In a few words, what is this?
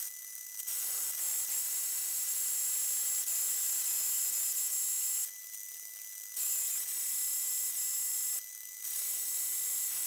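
bandsaw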